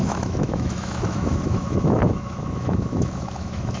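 A vehicle engine idling with a steady low hum, with wind buffeting the microphone in irregular gusts.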